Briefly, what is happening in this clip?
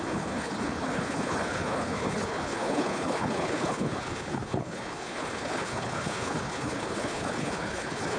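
Fast white water rushing and splashing down a wild-water river ride channel, heard close to the surface, steady and loud throughout, with a brief thump late on.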